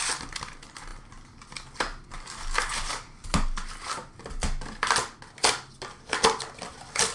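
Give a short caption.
Hockey card box packaging being torn open by hand.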